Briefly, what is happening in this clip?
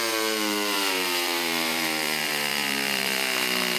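Homemade 6.5 cc single-cylinder four-stroke glow model engine with a rotary valve, running on a test bench and accelerating a heavy flywheel.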